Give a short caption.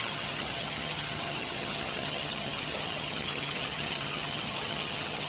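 Steady running water from rainwater draining off the rain-soaked landslide slope. A thin high hiss holds steady above it throughout.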